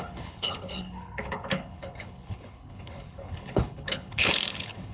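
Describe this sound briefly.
Ratchet on a long extension working the bolts of an exhaust bracket: scattered metal clicks and knocks.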